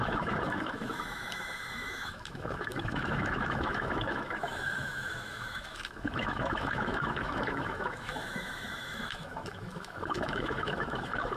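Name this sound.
scuba regulator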